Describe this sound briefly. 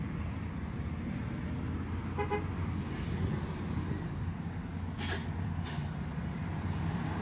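Nova Bus LFS city bus pulling up to the curb and running at the stop, over steady road traffic noise.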